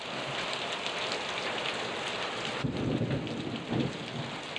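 Heavy tropical downpour hissing steadily on tiled roofs. A deep rumble swells up about three seconds in and comes back briefly near the end.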